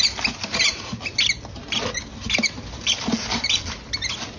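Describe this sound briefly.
Baby parrot chicks peeping.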